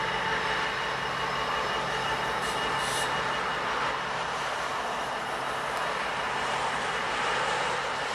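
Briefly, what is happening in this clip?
Metrolink EMD F59PH diesel locomotive standing and running steadily.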